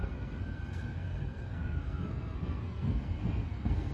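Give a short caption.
Container freight train's wagons rolling past, a steady rumble of wheels on rail with occasional knocks.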